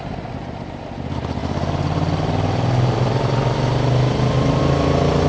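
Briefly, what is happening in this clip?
2021 Yamaha MT-07's 689 cc parallel-twin engine running through its stock exhaust while riding.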